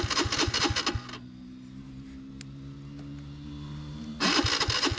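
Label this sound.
engine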